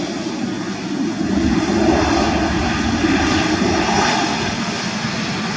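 Jet airliner engines running on the runway: a steady rushing roar that swells from about two seconds in and eases off after four.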